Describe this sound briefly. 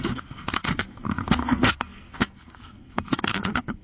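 Handling noise from the camera being moved and repositioned.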